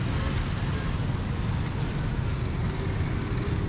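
Busy street traffic: motorcycles and auto-rickshaws running past close by over a steady engine rumble.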